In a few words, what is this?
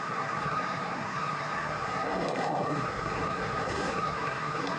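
appliance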